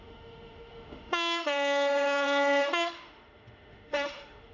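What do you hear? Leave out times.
Class 66 diesel locomotive, with its two-stroke V12, approaching at the head of a train of covered hopper wagons, its engine rumble growing louder.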